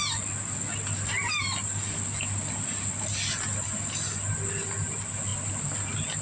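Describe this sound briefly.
A 15-day-old orange kitten mewing in short, high cries that rise and fall in pitch.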